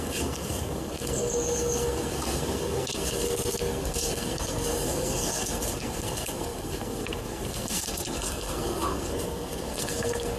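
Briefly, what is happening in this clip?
Open-air riverbank ambience: a small bird's short, high, descending chirps come several times over scattered clicks and rustles close by and a faint steady hum.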